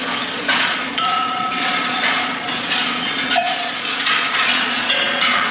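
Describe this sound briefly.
George Rhoads's 1974 Electric Ball Circus, a rolling-ball kinetic sculpture, running: balls clatter and click along its wire tracks and through its mechanisms, with frequent short ringing tones from struck metal pieces at several pitches, over a steady low hum.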